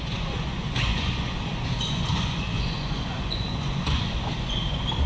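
Volleyballs being hit and bouncing in a large gym: four sharp impacts about one to two seconds apart, with a few short, high sneaker squeaks on the court surface in between.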